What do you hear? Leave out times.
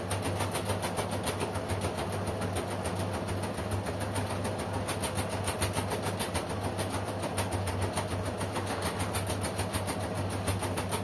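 LG front-loading washing machine running a wash with a small load tumbling in the drum: a steady motor hum with a fast, even whirring above it.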